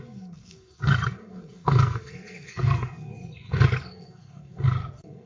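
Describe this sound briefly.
Male lion roaring.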